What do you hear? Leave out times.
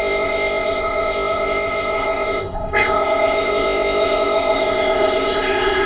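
ALCO diesel locomotive horn sounding two long blasts.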